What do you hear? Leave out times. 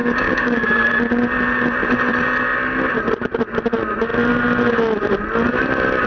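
Inside the cabin of a Peugeot 208 R2 rally car at full pace: its 1.6-litre four-cylinder engine pulls hard, its pitch climbing and falling again and again with gear changes and lifts for corners.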